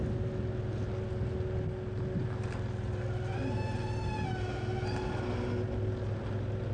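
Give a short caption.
Steady running of the engine moving a wheeled boat stand with a sailboat aboard, a constant low hum with a steady whine over it and scattered knocks and rattles from the rig.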